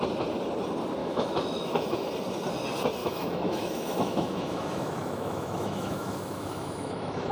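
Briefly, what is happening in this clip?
Diesel-hauled parcel train, double-headed by GE CC206 and CC201 locomotives, passing with its engines running and the wheels clicking regularly over the rail joints.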